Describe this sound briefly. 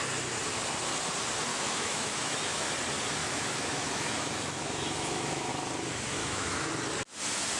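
Storm wind gusting over the microphone and through the leaves of roadside trees, a loud steady rushing.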